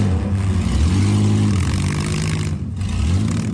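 Demolition derby car engine revving in repeated swells, its pitch rising and falling about four times, loud and unmuffled-sounding over a steady idle rumble.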